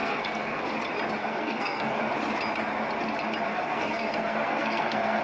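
Holland mesh welding machine running: a steady mechanical clatter with a low hum beneath it and light metallic clinks scattered through it.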